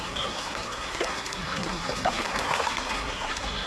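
River water rushing past, a steady rush full of small gurgles and splashes as the current breaks around the wading angler.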